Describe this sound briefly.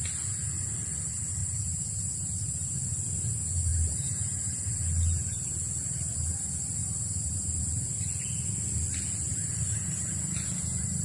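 Outdoor swamp ambience: a steady high-pitched insect drone throughout.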